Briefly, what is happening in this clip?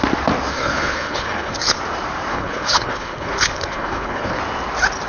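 Handling noise from wet textile motorcycle gear as the helmet is pulled off and the jacket cuffs are undone: scattered small clicks and rustles.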